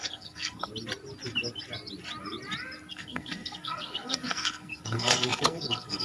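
Fingers mixing turmeric-coated snail meat on a turmeric leaf: a run of small wet clicks and ticks, with birds chirping in the background. Near the end the leaf rustles louder as it is lifted to be folded.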